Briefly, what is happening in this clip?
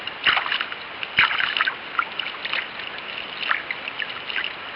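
Kayak paddle strokes in calm sea water.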